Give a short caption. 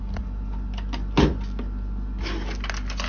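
Mechanical clicks and clunks from a Technics RS-D190W dual cassette deck as its piano-key transport buttons are pressed and its cassette doors are worked. The clicks come singly and in quick clusters, over a steady low hum.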